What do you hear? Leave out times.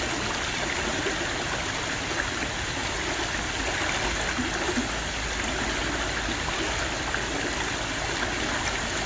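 Swift river current rushing steadily past rocks.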